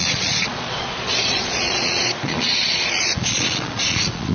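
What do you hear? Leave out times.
Aerosol spray paint can hissing in many short bursts with brief gaps between them.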